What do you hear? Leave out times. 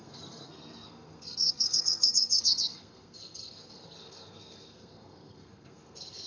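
Juvenile hooded siskin (pintassilgo) singing in its cage.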